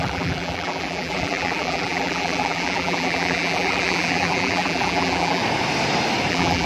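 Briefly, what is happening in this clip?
Ocean surf breaking and washing up a pebble beach, a steady rushing, with some wind on the microphone.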